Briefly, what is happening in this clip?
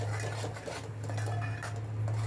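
Metal spoon stirring thick masala gravy in an aluminium pot, scraping and clinking against the pot's sides and bottom again and again, over a steady low hum.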